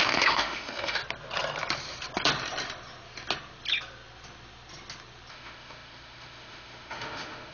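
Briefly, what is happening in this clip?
Budgerigars fluttering and scrabbling in a wire cage.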